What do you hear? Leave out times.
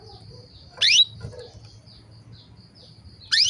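Female canary calling.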